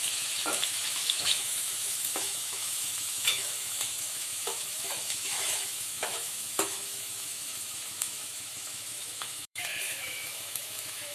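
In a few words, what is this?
frying food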